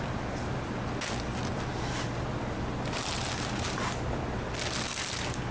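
Plastic wrap crinkling and rustling in several bursts as it is drawn over a tray of dough balls, after a couple of light clicks, over a steady low hum.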